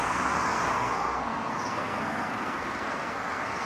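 A road vehicle passing close by, a steady rush of tyre and engine noise that is loudest about a second in and slowly fades.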